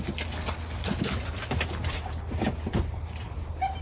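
Golden retriever puppies' paws scrabbling up a turf-covered ramp and through a doggie door: scattered faint knocks and scuffs over a low steady hum, with a brief high puppy squeak near the end.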